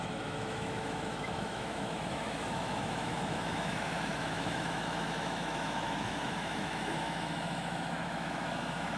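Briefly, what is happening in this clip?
Massey Ferguson 385 tractor's diesel engine running steadily while it drives a 60-blade rotavator tilling the soil.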